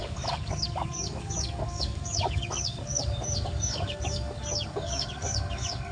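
Muscovy ducklings peeping steadily, a run of short high-pitched peeps at about three a second, with lower, shorter calls here and there underneath.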